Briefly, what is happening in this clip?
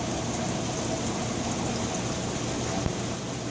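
Saltwater aquarium system running: a steady rush of circulating water with a constant low pump hum.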